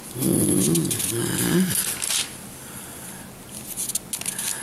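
A man's low, wordless murmur for about a second and a half. Then a few soft rustles and clicks of book pages being handled while he looks for a passage.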